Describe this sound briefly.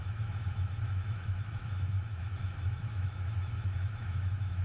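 Loud, steady rush of freefall wind over a helmet-mounted GoPro in its waterproof housing, mostly a deep rumble with a hiss above it, as the helmet falls on its own with no skydiver.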